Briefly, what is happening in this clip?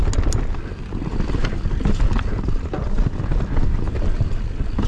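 YT Capra Core 3 MX mountain bike ridden down a rough trail: tyres running over rock and roots, with many sharp rattles and knocks from the bike and a strong low rumble of wind on the microphone, rising and falling with the terrain.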